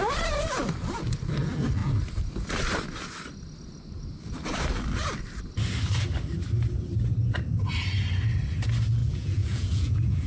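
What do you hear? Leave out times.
Tent door zipper being drawn, with the nylon fabric of the tent rustling and scraping.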